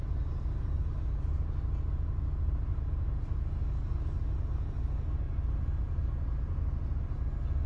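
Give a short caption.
Double-decker bus engine running with a steady low rumble, heard from the upper deck while the bus waits and creeps forward at traffic lights.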